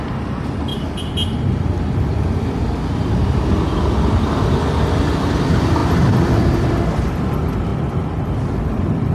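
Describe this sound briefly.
Steady road and traffic noise heard from a moving vehicle.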